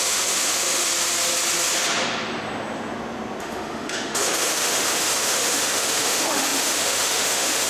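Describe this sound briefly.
Robotic MIG welding arcs on steel pallet-rack load beams, giving a steady hiss.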